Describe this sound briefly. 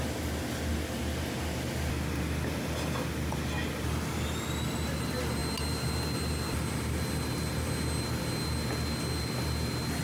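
Steady low mechanical hum of restaurant kitchen machinery.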